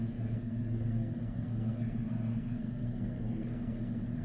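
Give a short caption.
Steady low background hum.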